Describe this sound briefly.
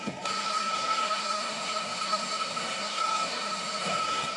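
Bench drill press running steadily with a high whine over a lower hum as a small bit drills holes through a metal strip held in a vise.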